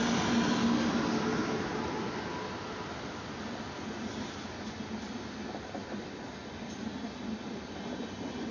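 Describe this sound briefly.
Passenger train passing close by at speed.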